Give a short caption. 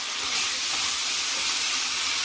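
Scrambled eggs with chopped hot dog and bologna sizzling steadily in a nonstick skillet, with a wooden spoon stirring and a few sharp knocks against the pan.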